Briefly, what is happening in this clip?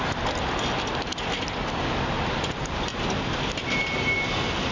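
Steady loud road-traffic noise. Over it come light clicks as coins are fed into a ticket vending machine, and a couple of short high beeps.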